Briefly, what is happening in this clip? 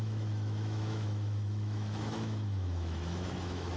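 Jet ski engine running at speed over a constant rush of water and spray.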